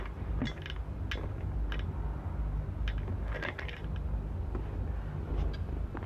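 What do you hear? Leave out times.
Handling noise as a camera is moved and set in place: scattered light clicks and knocks.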